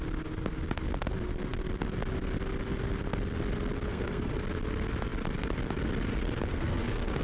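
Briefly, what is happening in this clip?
Heavy wind buffeting on the camera microphone of a moving motorcycle, a loud steady rumbling roar with scattered crackles from the overloaded microphone that drowns out the engine.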